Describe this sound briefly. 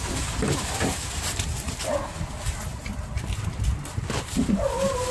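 Livestock bleating in a pen.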